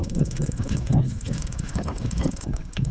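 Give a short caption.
Wind buffeting the microphone in uneven low rumbles.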